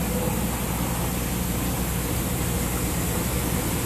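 Steady hiss with a low hum underneath and no distinct events.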